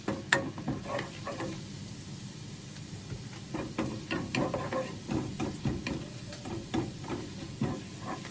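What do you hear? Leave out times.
Chopped garlic frying in melted margarine, sizzling in a frying pan while a wooden spatula stirs and scrapes, tapping the pan in irregular clicks.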